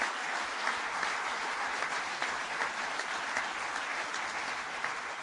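An audience applauding: many hands clapping steadily.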